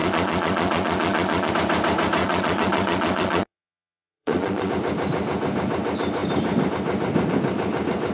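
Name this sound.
boat engine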